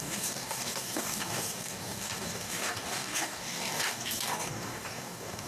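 Outdoor stadium background noise: a steady hiss with scattered faint clicks and knocks at irregular moments.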